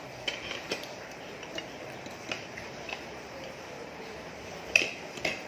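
A fork clinking and scraping against a plate: a scattering of light, sharp clicks, the loudest one a little before the end.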